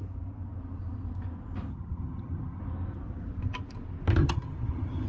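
Cabinet door being unlatched and opened by its latch: a few faint clicks, then two sharp clacks about four and five seconds in. A steady low hum runs underneath.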